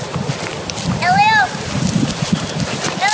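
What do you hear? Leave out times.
Doberman Pinschers at play with a ball on dry grass: soft scattered thuds and scuffles.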